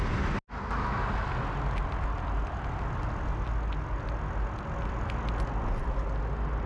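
Steady wind rumble on the microphone and road traffic noise while riding a bicycle along a city street, broken by a brief dropout about half a second in.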